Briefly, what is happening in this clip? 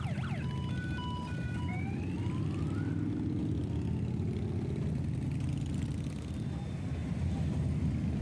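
A column of cruiser and touring motorcycles riding past, many engines running together in a continuous low drone.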